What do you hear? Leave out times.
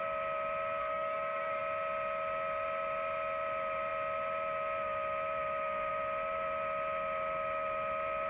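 DJI FPV drone's motors and propellers whining in flight, a single steady pitched tone.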